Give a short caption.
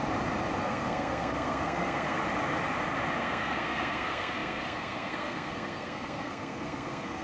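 Ocean surf breaking and white water foaming and washing among rocks at the shoreline.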